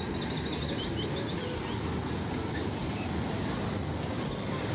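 Steady road traffic noise: a dense rumble of vehicles passing on the road.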